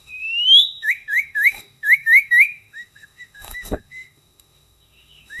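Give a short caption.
Young caged common iora (cipoh) singing in short bursts.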